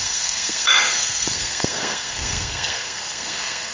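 Masala and green peas sizzling faintly in a metal kadhai, with one sharp ringing clink of the metal slotted spatula against the pan about a second in, then soft stirring.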